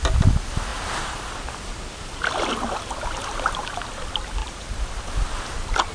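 Canoe paddling: the paddle blade dipping into and pulling through the river water with a swishing splash and drips, over a low rumble.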